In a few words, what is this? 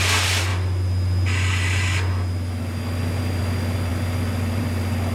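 steam locomotive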